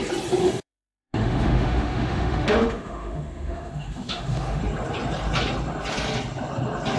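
Onion-tomato masala sizzling in a metal pot as it is stirred. A short cut follows, and then a metal spoon stirs a watery lentil mix in the pot, with scraping and several clinks against the pot, the loudest about two and a half seconds in.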